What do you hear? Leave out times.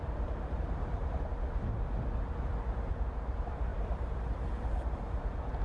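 Freight train rolling through the yard with a steady rumble.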